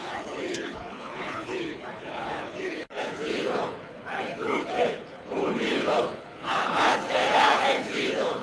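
Large crowd of protesting teachers shouting together in loud group voices. The sound breaks off for an instant about three seconds in and comes back louder, with swells of shouting through the rest.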